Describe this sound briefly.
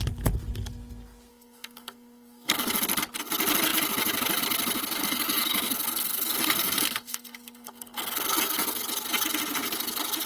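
Hacksaw blade rasping back and forth in the square threads of a steel C-clamp screw held in a vise, scraping out scale and excess silver solder.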